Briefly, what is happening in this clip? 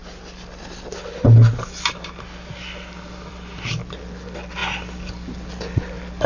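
Paper towel rubbing and rustling as it wipes the inside of a fiberglass rocket tube.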